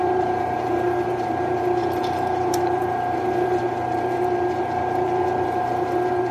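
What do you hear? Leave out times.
Grizzly G0602Z metal lathe running at steady speed with an even whine.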